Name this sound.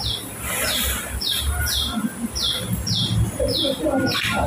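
bird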